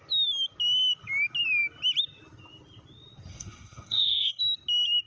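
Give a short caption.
Oriental magpie-robin singing loudly in phrases of rapid, varied whistles, slurs and trills, with short pauses between the phrases.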